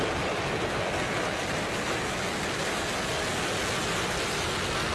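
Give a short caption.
Falcon 9 rocket's nine first-stage Merlin engines running at full thrust just after liftoff: a dense, steady rushing noise.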